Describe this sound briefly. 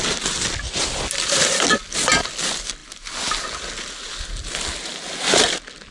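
Plastic trash bag rustling and crinkling as litter is picked up and dropped into it, with irregular handling clicks and knocks.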